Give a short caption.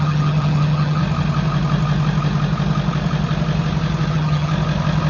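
2000 Ford Excursion's 7.3-litre Power Stroke turbo-diesel V8 idling steadily.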